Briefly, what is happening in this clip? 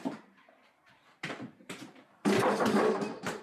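A mini basketball thudding against a small over-the-door hoop and bouncing on the floor: a string of separate knocks.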